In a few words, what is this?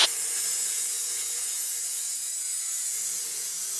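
grinder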